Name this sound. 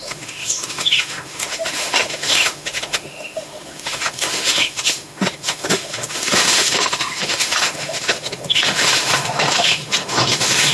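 rooster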